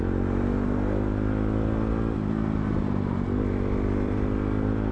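Motorcycle engine running steadily under way, with a low rumble underneath; its pitch dips and wavers briefly about halfway through, then steadies.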